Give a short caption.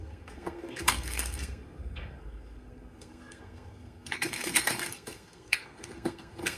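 Granulated sugar poured from a small measuring cup into a large metal basin.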